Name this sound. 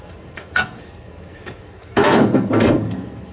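cordless drill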